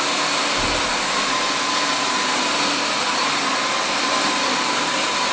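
Narwal S10 Pro cordless wet-dry floor washer running in its low-noise mode: the steady, even rushing of its suction motor with a faint steady whine in it.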